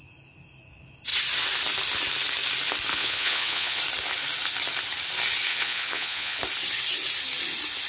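Small prawns hitting hot oil in an aluminium kadai and frying. The sizzle starts suddenly about a second in and holds steady, with a few sharp spatula scrapes and taps as the prawns are stirred.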